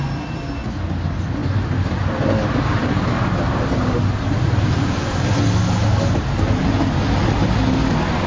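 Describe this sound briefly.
A motor vehicle engine running steadily, loud and continuous.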